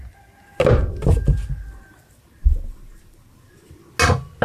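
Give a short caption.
Soft bread dough being pulled apart and slapped down on a floured wooden board.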